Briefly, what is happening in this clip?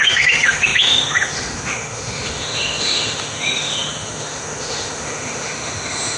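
Birds chirping and calling.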